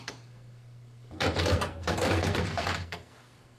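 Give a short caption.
Wire oven racks being slid out of a wall oven's cavity: two stretches of metal rattling and sliding.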